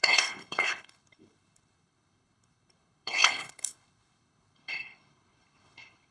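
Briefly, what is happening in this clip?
A short hiss as the hot tadka oil with cumin seeds is poured onto yogurt raita.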